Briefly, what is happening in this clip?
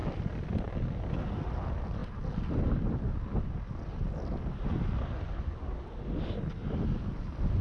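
Wind buffeting the camera microphone while skiing downhill, mixed with the hiss and scrape of skis sliding over packed snow.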